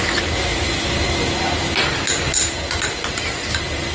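A utensil stirring thick red-tinted icing in a bowl, clinking and tapping against the bowl's side with a few sharp clicks, most of them about halfway through.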